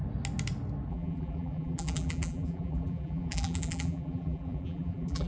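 Micrometer ratchet stop clicking in three short runs of quick clicks, a few clicks each, with a lone click near the end. This is the ratchet slipping once the spindle meets its stop, so it closes with the same measuring force each time.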